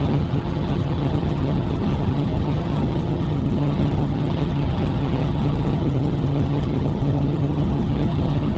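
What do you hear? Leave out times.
Steady road and wind noise inside a moving car, a continuous low rumble.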